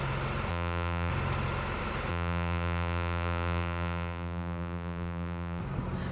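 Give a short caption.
Diesel engines of cotton-harvesting machinery, a John Deere 9996 cotton picker and a tractor-driven module builder, running steadily.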